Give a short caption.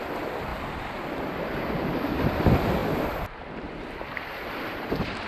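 Whitewater rapids rushing around a kayak, heard from a helmet camera, with water splashing over the bow and wind on the microphone.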